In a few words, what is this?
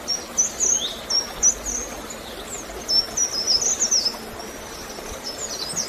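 songbird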